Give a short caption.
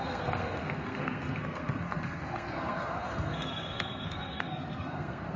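Volleyball being served, hit and bounced on a hard gym court, with many short impacts amid the chatter of players and spectators in a large echoing hall. Several short high-pitched squeaks come at intervals.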